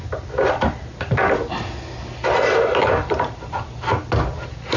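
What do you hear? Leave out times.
Plastic figure and its display stand scraping and clicking together as the figure is worked and pressed down onto the stand, with a few sharp knocks.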